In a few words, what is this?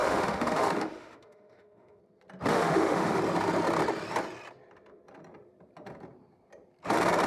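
power tool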